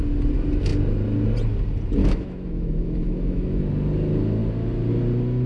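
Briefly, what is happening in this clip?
1986 Toyota pickup's engine heard from inside the cab, pulling through the gears of its manual gearbox.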